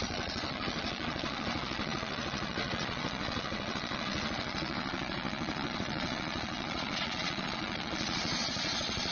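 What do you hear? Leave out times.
Engine-driven table circular saw running steadily and ripping mahogany planks lengthwise. The blade's high cutting hiss comes and goes in several stretches as boards are fed through, over the constant drone of the engine.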